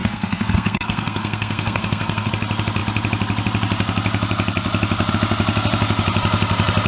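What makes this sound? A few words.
motorcycle engine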